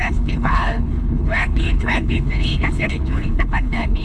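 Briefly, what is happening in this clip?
A woman talking inside a moving car, over the steady low hum and road noise of a Toyota Vios heard from inside the cabin.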